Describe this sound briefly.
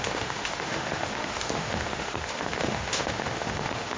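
Steady rain falling.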